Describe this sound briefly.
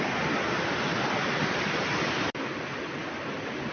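Steady rush of falling water.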